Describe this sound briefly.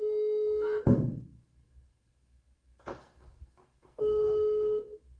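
A phone's ringback tone over the speakerphone.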